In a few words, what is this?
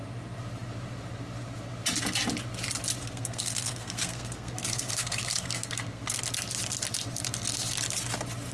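paper handling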